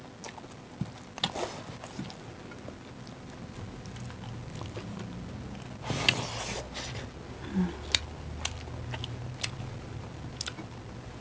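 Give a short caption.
Close-miked eating by hand: chewing with small wet clicks, and several louder crunchy bites spread through.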